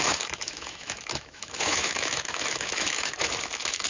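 Clear plastic packaging of a cross-stitch kit crinkling as it is handled, in irregular spells with a short pause about one and a half seconds in.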